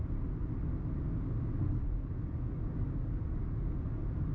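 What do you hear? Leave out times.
Steady low rumble of road and tyre noise mixed with the engine, heard inside the cabin of a 2018 Hyundai Tucson 2.0 CRDi, a four-cylinder turbodiesel, cruising at a constant highway speed.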